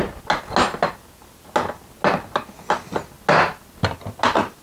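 Irregular sharp clicks and knocks, about a dozen, of Milwaukee Packout latches and hard plastic boxes being handled and snapped shut, the loudest about three and a half seconds in.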